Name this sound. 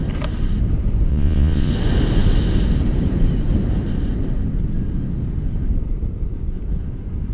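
wind noise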